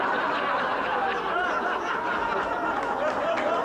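A theatre audience laughing together at a comedian's punchline: a dense, many-voiced laugh at a steady level.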